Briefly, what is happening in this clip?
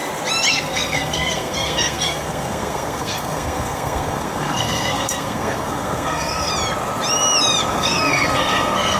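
Birds calling.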